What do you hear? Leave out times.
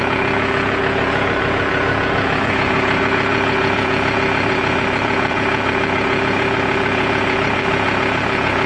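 Ford Ranger's engine idling steadily.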